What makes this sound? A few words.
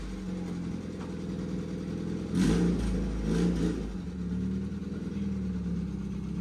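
car engine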